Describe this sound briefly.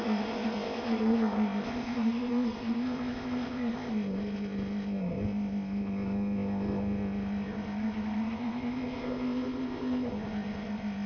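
Formula Renault 2.0 race car's 2.0-litre four-cylinder engine heard onboard at high revs.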